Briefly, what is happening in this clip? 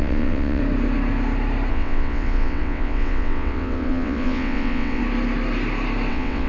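Caterpillar backhoe loader's diesel engine running steadily at idle, heard from inside the cab.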